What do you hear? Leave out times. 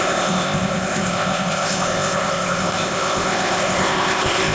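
A steady motor-like drone: a low hum with several slowly wavering higher tones.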